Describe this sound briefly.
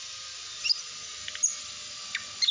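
White-rumped shama (murai batu) singing loud and varied: quick runs of clear whistled notes that slide up and down, delivered in bursts with short pauses between them.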